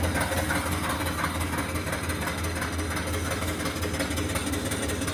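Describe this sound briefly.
Small steam engine (2¾-inch bore, 4-inch stroke) running steadily, its exhaust puffing up the boiler's smokestack in a quick, even beat.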